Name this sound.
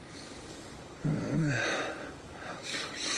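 human voice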